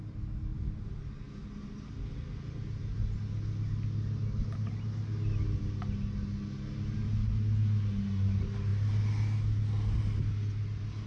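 A motor running with a low, steady drone that grows louder about two and a half seconds in and eases near the end, with a few faint clicks.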